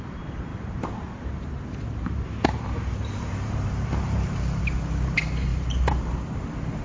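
Tennis rally on a hard court: three sharp pops of the racket striking the ball about three seconds apart, with quieter ball bounces and the far player's hits in between. A steady low rumble of traffic runs underneath.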